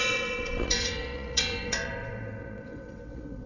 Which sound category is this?
Sound effects > Objects / House appliances